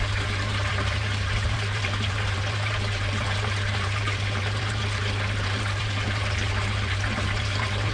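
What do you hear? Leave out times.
Steady running, trickling water in a koi pond, under a constant low hum.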